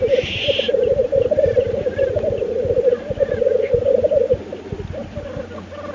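Male black grouse bubbling on the lek: a continuous low, fast-warbling coo that breaks up and fades after about four and a half seconds, with a short hiss about half a second in.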